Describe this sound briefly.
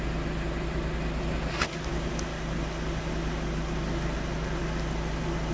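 A steady low mechanical hum with a few pitched tones, like a running motor, broken by two faint clicks.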